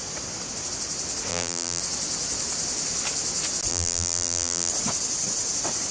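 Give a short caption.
Insects trilling in a steady, high-pitched, finely pulsing chorus, with a few faint taps underneath.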